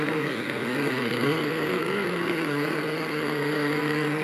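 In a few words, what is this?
model engine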